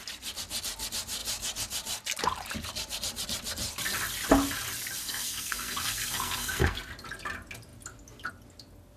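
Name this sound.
scrub brush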